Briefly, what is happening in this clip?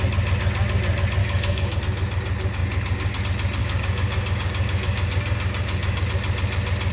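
Ford 7.3L IDI V8 diesel idling steadily, heard at the tailpipe, with the engine knock the owner is chasing.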